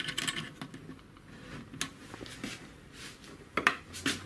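Small metallic clicks of a threaded round cable connector being screwed onto a socket on a CNC router's control box: a quick run of clicks in the first second, then a few separate sharper clicks near the end as the cable is handled.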